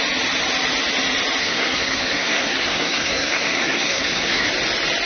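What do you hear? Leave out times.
Band sawmill running steadily while its blade cuts through old teak timber on the carriage.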